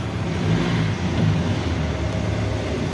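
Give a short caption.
Steady street background with a low engine hum from a motor vehicle running nearby.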